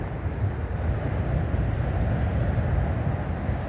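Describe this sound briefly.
Ocean surf washing in a steady rush, with wind buffeting the microphone as a low rumble.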